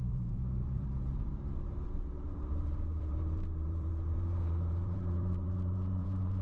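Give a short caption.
Volkswagen Polo sedan's engine heard from inside the cabin while driving.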